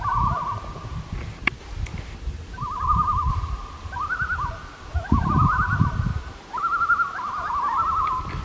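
Several common loons giving overlapping tremolo calls, the rapid wavering laugh-like call, repeated again and again over a low rumbling noise.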